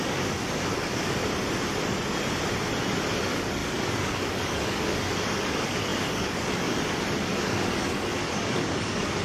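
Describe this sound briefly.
Loud, steady machinery noise of a glass bottle production line: an even din with no breaks, with a faint steady tone running through it.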